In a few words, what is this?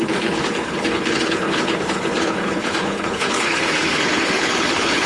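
drill press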